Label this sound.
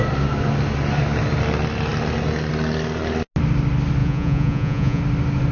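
boat engine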